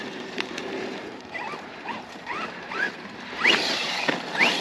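Arrma Outcast 4S V2.5 RC monster truck's brushless electric motor giving a series of short rising whines, about two a second, as the throttle is punched again and again. From near the end, a rougher rushing noise of the tyres on loose dirt joins in.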